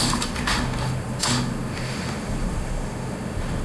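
Computer keyboard keystrokes: a few key clicks in the first second and a half, the loudest about one and a half seconds in, then only a low steady hum.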